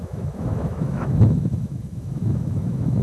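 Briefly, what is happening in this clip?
Wind buffeting a camcorder microphone outdoors.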